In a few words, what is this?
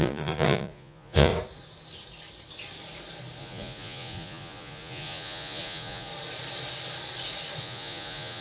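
water tap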